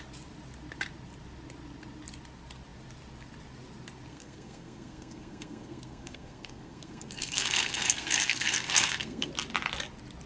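Adhesive seal tape being peeled from around the lid of a metal pellet tin: a few small ticks at first, then loud crackling for about two seconds, two thirds of the way in, as the strip pulls away.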